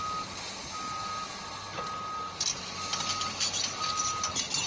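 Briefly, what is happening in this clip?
Caterpillar tracked excavator running.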